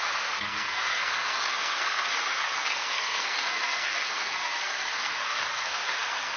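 Audience applauding at the end of a stage performance, a steady dense clatter of clapping that cuts off suddenly near the end.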